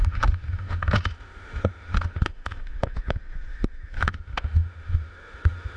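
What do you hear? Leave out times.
Handling noise from a fisheye action camera gripped and moved in the hand: irregular knocks and rubs on the housing over a muffled low rumble.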